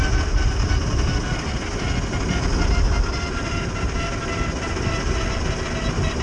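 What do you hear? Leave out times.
Energica Ego electric motorcycle at speed: its electric motor and drivetrain whine in steady tones over wind and tyre-on-road rumble.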